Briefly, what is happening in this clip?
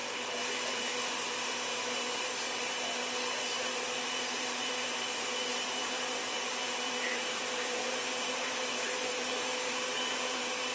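A machine running steadily: an even whirring hiss with a constant hum and a faint high whine.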